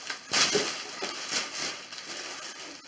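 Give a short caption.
Clear plastic wrapping crinkling and crackling as it is pulled off a bag, in several bursts.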